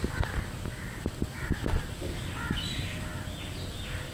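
Several sharp clicks and taps in the first two seconds, then faint bird calls in the background.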